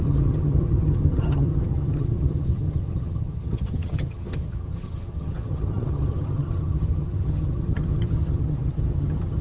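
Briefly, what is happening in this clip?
Car cabin noise while driving: a steady low rumble of engine and tyres on the road.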